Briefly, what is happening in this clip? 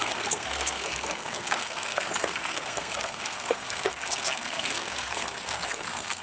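Steady trickle of running water.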